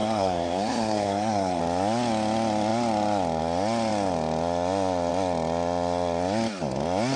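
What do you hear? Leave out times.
Petrol chainsaw running at high revs through a long cut, its engine pitch wavering up and down under load.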